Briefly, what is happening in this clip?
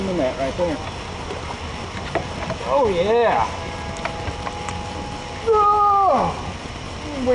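Indistinct human voices calling out in short exclamations.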